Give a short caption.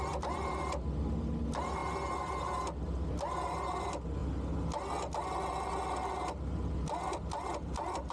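Harbor Freight Badlands Apex 12,000 lb electric winch running under load, a steady motor whine that wavers in pitch as it slowly drags a stuck Jeep Wrangler out of deep mud.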